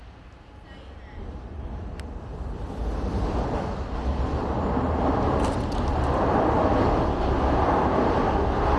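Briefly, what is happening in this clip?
Market-Frankford Line elevated train passing overhead on its steel structure.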